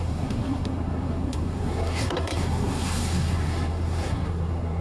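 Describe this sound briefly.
Steady low hum of a Mercedes C220 CDI's turbo-diesel engine idling, heard inside the cabin.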